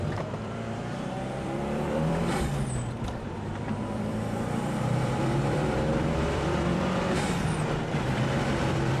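Turbocharged four-cylinder of a 1995 Mitsubishi Eclipse GSX accelerating through the gears, heard from inside the cabin. The engine note rises, then the stock blow-off valve vents with a short whoosh at each lift-off for a shift, about two and a half seconds in and again about seven and a half seconds in.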